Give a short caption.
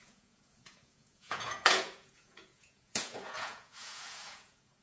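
Scattered knocks and clatter of objects being handled, with short rustles between them.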